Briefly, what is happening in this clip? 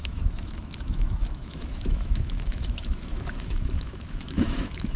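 Wind rumbling on the microphone.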